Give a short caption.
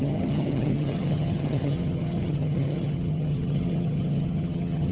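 ATV engine pulling steadily under throttle as the quad drives through a flooded stream.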